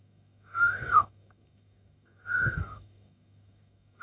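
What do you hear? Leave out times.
Two pairs of sharp clicks.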